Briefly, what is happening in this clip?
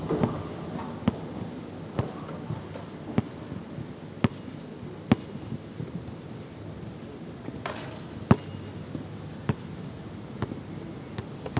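A basketball bouncing on a hard outdoor court as a player dribbles.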